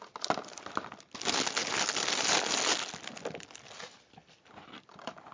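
Clear plastic shrink wrap being peeled off a DVD case and crumpled, a dense crackling and crinkling that is loudest about a second in, then thins to scattered crinkles and dies away near the end.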